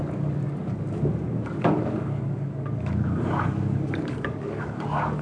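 Metal tongs clinking and scraping against a stainless steel pan while vegetables and beans in sauce are stirred and tossed, with a sharp clink about one and a half seconds in, over a low steady hum.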